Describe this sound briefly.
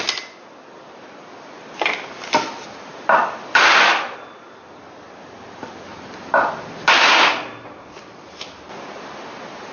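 Hammer blows on a wooden block pressed over a timing cover, driving a new front crankshaft seal into its bore on a Jeep 4.0 straight-six. About a dozen knocks come in uneven clusters, four of them much louder with a brief ring after each.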